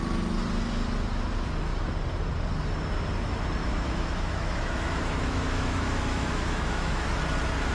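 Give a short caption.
Large fire truck engine running steadily.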